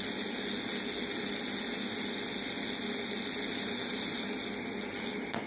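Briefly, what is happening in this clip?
DC TIG welding arc from a Stahlwerk multiprocess inverter welder burning steadily with a high, even hiss.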